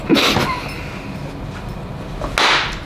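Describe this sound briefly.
A short breathy exhale.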